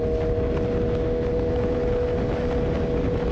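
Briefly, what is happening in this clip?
BMW S1000R inline-four with a full Akrapovic exhaust, running at a steady highway cruise.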